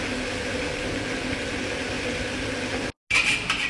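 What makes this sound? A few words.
machine hum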